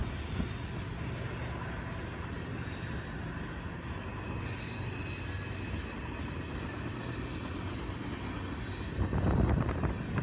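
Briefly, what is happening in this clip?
CSX mixed freight train rolling past, a steady rumble of wheels on rail with thin high-pitched wheel squeal at times.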